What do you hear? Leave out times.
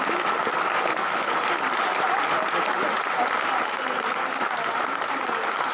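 Theatre audience applauding steadily, many hands clapping without a break, with some voices mixed in among the clapping.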